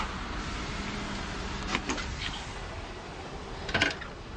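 Heavy truck diesel engine running steadily, with a few sharp metallic knocks; the loudest knock comes about four seconds in.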